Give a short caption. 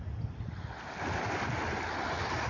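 Small waves washing onto a sandy beach.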